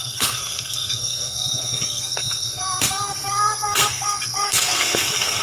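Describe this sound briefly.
Steady high-pitched drone of insects, crickets or cicadas.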